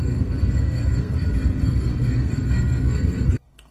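Parker Majestic manual surface grinder running: a steady low rumble with several steady high whining tones over it. It cuts off abruptly shortly before the end.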